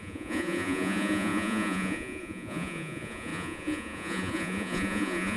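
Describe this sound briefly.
2013 Kawasaki KX250F motocross bike's four-stroke single-cylinder engine, revving up and falling back over and over as the throttle is worked around the track.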